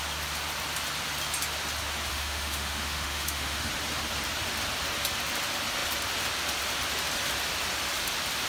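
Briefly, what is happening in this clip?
Steady rain mixed with small hail: an even hiss.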